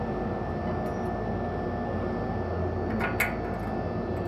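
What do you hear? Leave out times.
MK 38 25 mm deck gun firing single rounds in two strings.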